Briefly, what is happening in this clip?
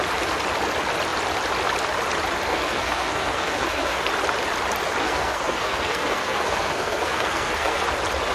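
A creek flowing, a steady, unbroken rush of running water.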